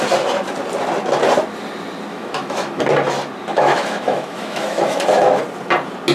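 Small cardboard boxes and plastic packaging being cut open and handled: irregular rustles, taps and clicks.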